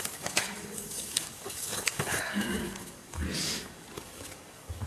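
Papers and a folder being gathered up on a lectern close to its microphone: rustling with scattered light clicks and knocks.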